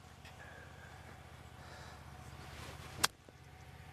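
High-toe wedge striking a golf ball out of the rough: one sharp strike about three seconds in, over a steady low background hum.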